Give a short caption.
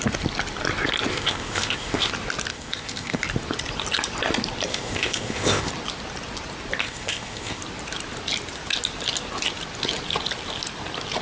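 Shiba Inu eating soft chunks of simmered persimmon and pork from a stainless steel bowl: wet chewing, licking and lip-smacking, heard as an irregular patter of small clicks.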